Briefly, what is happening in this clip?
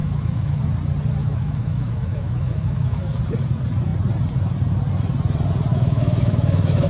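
Steady high-pitched insect drone, one unbroken tone throughout, over a low steady rumble.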